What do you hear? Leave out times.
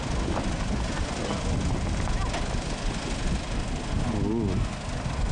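Scattered talk from people over a steady low rumble.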